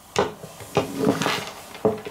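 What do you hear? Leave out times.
Plastic K'nex rods and connectors clicking and snapping together in the hands, with light knocks of the parts on a wooden tabletop.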